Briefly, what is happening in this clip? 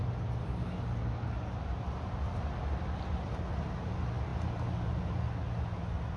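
Steady low rumble of road traffic, with no single vehicle standing out.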